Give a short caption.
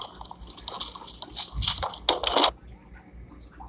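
Phone-handling noise while walking: scattered clicks and knocks of footsteps and the phone being moved.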